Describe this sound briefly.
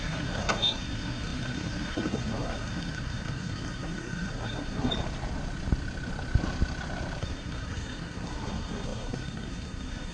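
Land Rover Discovery's engine running as the 4x4 crawls over a rutted, rocky off-road track.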